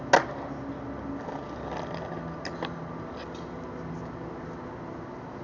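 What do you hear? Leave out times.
Skateboard cracking on concrete steps and brick paving.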